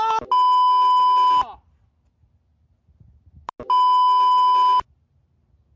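Two loud, steady 1 kHz censor bleeps, each about a second long, with a short rising shout of a man's voice just before the first: edited-in tones covering swearing.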